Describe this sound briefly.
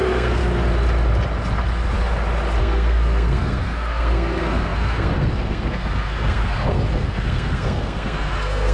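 Case IH 1455 tractor running steadily while pulling a trailed sprayer loaded with liquid fertiliser across a field, heard close to the sprayer's wheel as a deep continuous rumble with occasional knocks and rattles from the rig.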